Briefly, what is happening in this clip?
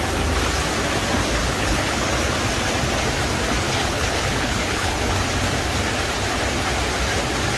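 Steady splashing of water pouring from an inflow pipe onto the surface of a koi tank.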